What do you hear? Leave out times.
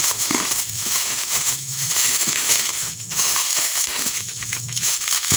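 Clear plastic stretch wrap crinkling and tearing as hands pull it off a parcel in a plastic mailer bag, a continuous uneven crackle with sharper rips now and then. A low hum comes and goes underneath.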